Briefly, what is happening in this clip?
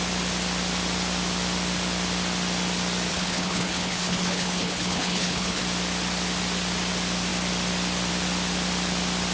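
Steady hiss with a low, constant hum underneath: the noise of a blank recording with no program sound.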